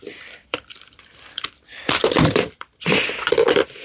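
Crinkly wrapping of L.O.L. Surprise toy packets being handled and crumpled, with a few faint ticks at first, then dense crackling bursts from about two seconds in.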